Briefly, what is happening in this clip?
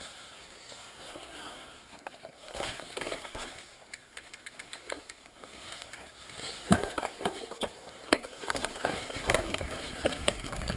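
Mountain bike descending rocky singletrack: tyres rolling over loose stones, with the bike rattling and many sharp clicks and knocks as it hits rocks, over a low rumble.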